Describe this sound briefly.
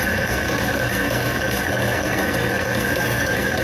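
Antique hot-air engine lamp fan running steadily, its heat-driven engine and spinning blade giving a constant mechanical hum with a fast, even beat.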